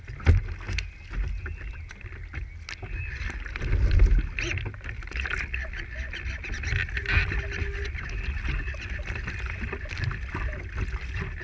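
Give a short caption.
Water rushing and splashing along the hull of an IOM radio-controlled sailing yacht under way, with spray spattering and wind buffeting the stern-mounted camera.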